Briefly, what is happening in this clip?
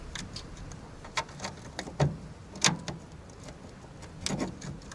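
Irregular metal clinks and knocks of hand work on a VAZ 2106's front suspension as a new ball joint is fitted and bolted in, with a few sharper knocks standing out.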